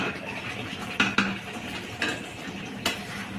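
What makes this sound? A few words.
cooking pot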